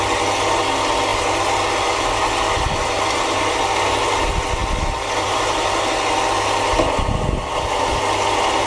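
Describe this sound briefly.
Mini lathe running with its spindle and chuck turning an aluminium workpiece as the cutting tool takes a cut: a steady machine hum, with a few short low thuds now and then.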